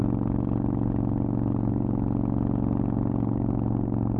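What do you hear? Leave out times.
Harley-Davidson Forty-Eight's air-cooled 1200 cc V-twin running loud through Vance & Hines aftermarket exhaust pipes, holding a steady pitch.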